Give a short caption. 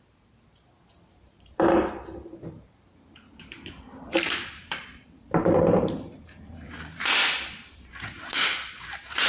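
Hands working on a Husqvarna 236 chainsaw on a wooden table: a string of separate knocks and clunks of its plastic recoil starter housing and parts against the saw and the wood, with scraping and rustling between them.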